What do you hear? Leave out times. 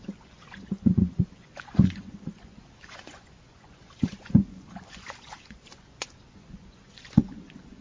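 Hands splashing and squelching in shallow muddy water, in irregular sloshes and slaps, while groping through the mud for fish.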